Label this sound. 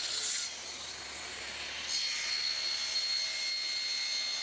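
table saw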